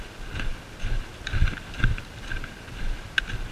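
A hiker's footsteps on a sandy track, about two a second, with light clicks from a trekking pole at each stride and one sharper click about three seconds in.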